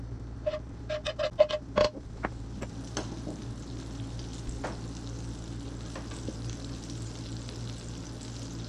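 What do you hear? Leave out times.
Butter and olive oil sizzling in a frying pan.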